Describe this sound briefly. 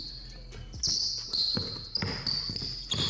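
A basketball being dribbled on an indoor hardwood court.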